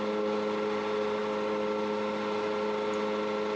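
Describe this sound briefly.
Vacuum tank truck's pump system running with a steady hum.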